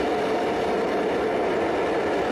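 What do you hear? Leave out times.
Renfe Cercanías 450-series double-deck electric train running past through an underground station: a steady, loud rolling rumble with an electric whine from its motors.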